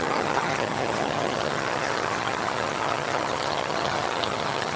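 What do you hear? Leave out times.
Flash-flood water rushing through a desert wash, a steady churning of fast, muddy, turbulent current.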